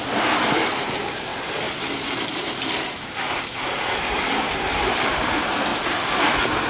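Water from a garden hose's pistol-grip spray nozzle spattering on the side of an SUV in a wide spray, a steady hiss of water on the car body.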